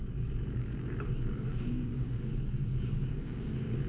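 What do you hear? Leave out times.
ATV engine running steadily as the machine is ridden along, heard from on board, with brief rises in revs now and then.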